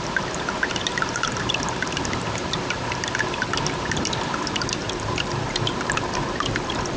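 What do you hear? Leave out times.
A steady stream of water pouring and splashing into a pond, with a constant patter of small splashes.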